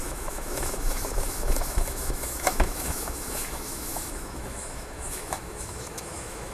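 Cloth rubbing across a whiteboard as it is wiped clean, a steady scrubbing that dies away about two-thirds of the way through, with a few light taps.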